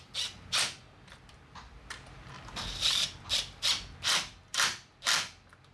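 Cordless impact wrench fired in about a dozen short trigger bursts, hammering on the bolts of a motorcycle's rear swingarm and footrest bracket, with a longer run about two and a half seconds in.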